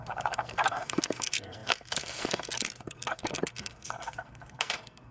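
Handling noise from a retractable tape measure being pulled out and laid across the archtop guitar's top: irregular clicks, taps and short scrapes, settling down near the end.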